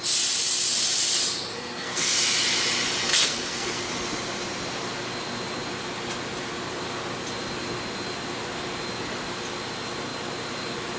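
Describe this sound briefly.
Valley Railroad 2-8-2 Mikado steam locomotive No. 40 standing with a steady hiss and hum.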